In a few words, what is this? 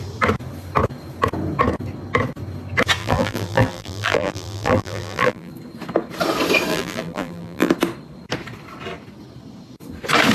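plastic bottles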